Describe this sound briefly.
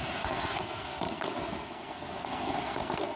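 Fireworks display: aerial shells bursting in quick, irregular succession, many sharp bangs over a continuous rumbling background.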